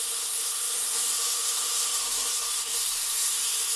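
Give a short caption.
Chicago Electric finger sander switched on.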